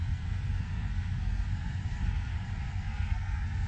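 Steady low rumble with a fainter hiss above it.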